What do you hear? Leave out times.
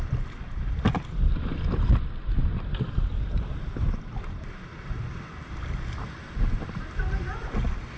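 Wind buffeting the microphone over the water noise of a packraft being paddled on a river, with the double-bladed paddle dipping and splashing.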